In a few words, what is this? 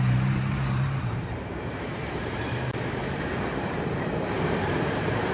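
tram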